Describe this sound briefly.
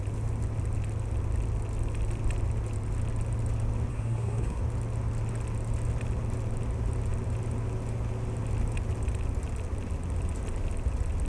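Cabin sound of a 1960 Chrysler Saratoga V8 driving along: a steady low engine drone under road and wind noise.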